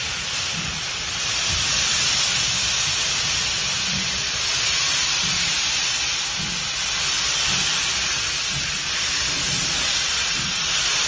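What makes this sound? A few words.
steam locomotive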